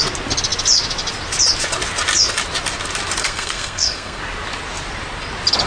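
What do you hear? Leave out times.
Serrated bread knife sawing through a crusty loaf on a cutting board.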